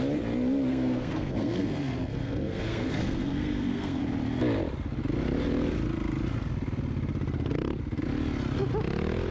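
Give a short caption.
Kawasaki 450 four-stroke dirt bike engine running hard on a rough trail, revs rising and falling, picked up on board the bike.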